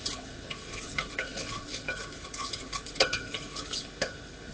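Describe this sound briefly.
Cumin seeds crackling in hot oil in an aluminium pressure cooker while a spatula stirs them, scraping and clinking against the pot with a short metallic ring.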